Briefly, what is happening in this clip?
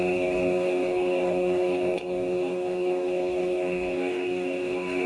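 Outboard motor running at a steady pitch, driving a small boat along at cruising speed.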